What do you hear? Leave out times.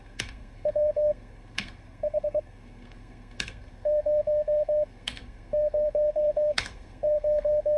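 Morse code practice tone at 23 words per minute, one steady beep keyed into dits and dahs, sounding six single characters of a few elements each. After each character a single computer-keyboard keystroke clicks as the answer is typed.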